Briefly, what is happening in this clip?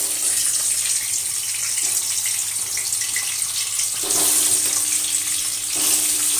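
Potato wedges sizzling steadily in hot oil in a metal kadai.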